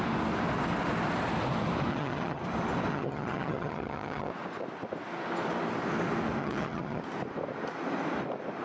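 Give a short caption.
Mi-8-family helicopter flying low overhead: a loud, steady rush of rotor and turbine noise with a continuous low hum.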